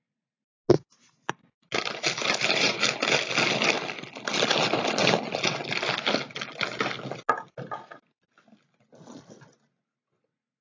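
A plastic snack bag of popped mini cakes crinkling and rustling loudly for about six seconds, after a sharp knock about half a second in; a few fainter crackles follow near the end.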